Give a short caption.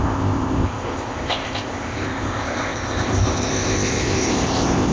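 Street traffic noise with a vehicle driving past.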